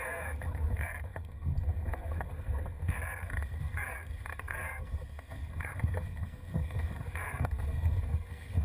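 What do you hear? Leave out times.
A Cherub sailing dinghy planing fast downwind: water rushing and splashing past the hull, under a heavy low rumble of wind buffeting the microphone.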